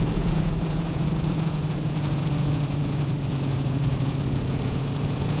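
Motorcycle engine running steadily at an even pitch, with a noisy rush over it.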